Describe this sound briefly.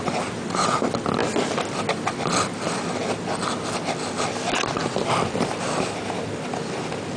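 Handling noise as a camera is repositioned by hand: scattered rustles, light clicks and bumps.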